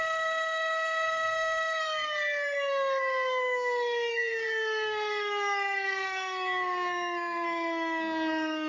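Civil defense tornado siren holding a steady tone, then about one and a half seconds in starting to wind down, its pitch falling slowly and evenly.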